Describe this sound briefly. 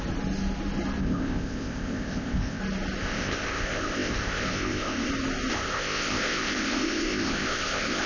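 Open-sided shuttle tram driving along a paved road, its drivetrain running with a steady hum and road noise.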